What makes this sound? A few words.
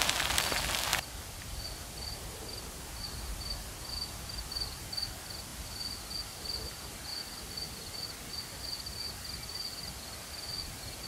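cricket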